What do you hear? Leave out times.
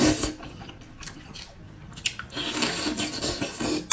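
Close-up mouth sounds of a person biting sauce-soaked oysters off a skewer and chewing them, with irregular smacks and clicks.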